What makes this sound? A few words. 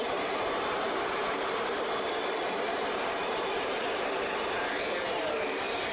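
noise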